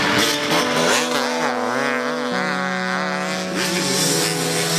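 Dirt bike engine revving up and down in quick waves, over steady held tones underneath.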